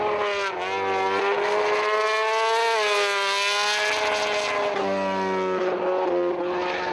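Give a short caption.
Honda RC213V MotoGP racing motorcycle's 1000cc V4 engine running hard on track, its pitch rising and falling over and over, with several sudden breaks as it shifts gear and comes off and back on the throttle.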